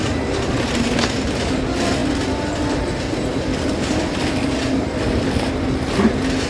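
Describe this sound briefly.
Shopping cart being pushed across a glossy tiled floor, its wheels rolling and rattling steadily.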